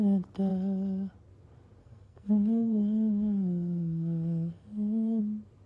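A man humming a slow tune in held notes, in four phrases with short breaks between them. The longest phrase, in the middle, steps down in pitch.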